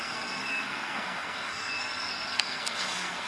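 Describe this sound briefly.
Railway train noise.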